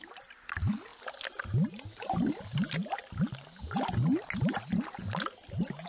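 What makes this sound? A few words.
water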